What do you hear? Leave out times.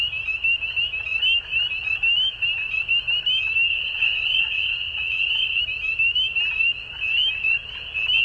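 A dense spring chorus of many frogs calling at once: a steady mass of high, rapid, overlapping peeps.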